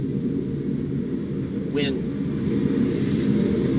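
A steady low rumble of background engine-like noise, with a short high wavering chirp about halfway through.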